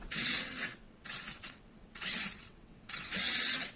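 Hobby RC servo of an antenna tracker turning in four short bursts, its gearbox whining each time, as it steps the mount round to point at the tracked position.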